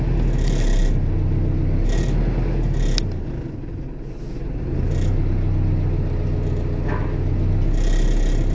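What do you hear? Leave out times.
Vehicle engines running nearby: a steady low rumble that swells and fades.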